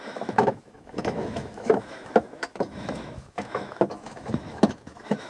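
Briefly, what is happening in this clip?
Scattered light clicks, knocks and rustles of gloved hands handling the coiled cord of a winch's wired remote against the plastic bodywork of a Polaris RZR; the engine is not heard running.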